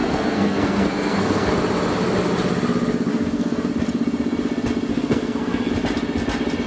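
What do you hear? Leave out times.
A pair of EU07 electric locomotives rolls past slowly with a steady electric hum. For the rest of the time their PKP Intercity passenger coaches follow, wheels clicking steadily over the rail joints.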